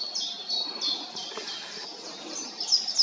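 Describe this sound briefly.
Songbirds singing.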